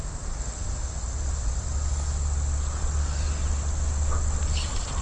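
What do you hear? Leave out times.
Steady high-pitched insect drone from summer streamside woods, over a constant low rumble.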